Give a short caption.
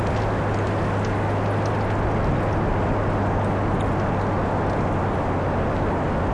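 Ferrari GTC4Lusso's V12 running through a Capristo aftermarket exhaust while cruising at steady speed, a continuous low drone over a rush of road noise.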